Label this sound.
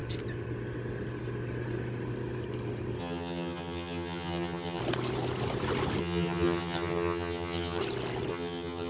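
kayak water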